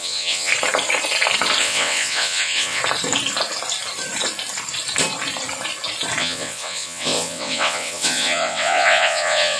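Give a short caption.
Small red onions (shallots) frying in hot oil in a steel wok.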